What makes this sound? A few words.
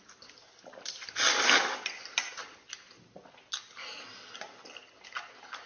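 noodle slurping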